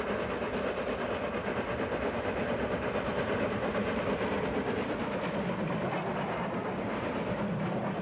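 Steam locomotive hauling a train, a steady running noise of the engine working and the train rolling along the track.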